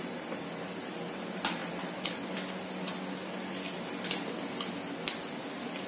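Eating by hand: a few short wet clicks and smacks, about seven, spaced irregularly, from chewing and fingers picking at fried fish, over a steady low hiss.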